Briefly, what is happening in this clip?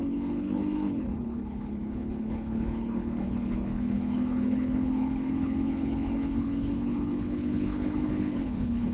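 A V6 car engine heard from inside the cabin, accelerating.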